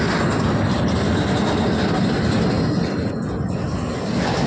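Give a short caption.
Covered goods wagons of an Indian Railways freight train rolling past close by: a steady loud rumble of wheels on rail with clickety-clack over the joints.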